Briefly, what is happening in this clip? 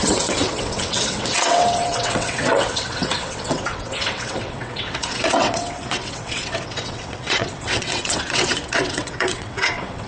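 Irregular metal clinks, knocks and scrapes as the old water pump is worked loose from the 2.4 L Toyota four-cylinder (2AZ-FE) and pulled out.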